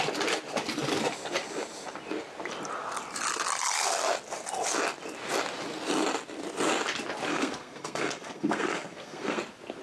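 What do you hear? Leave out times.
Chips being bitten and chewed close to the microphone: a run of crunchy, crackling bites and chewing.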